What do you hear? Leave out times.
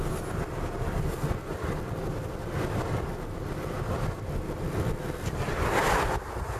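Wind buffeting the microphone: a steady low rumble.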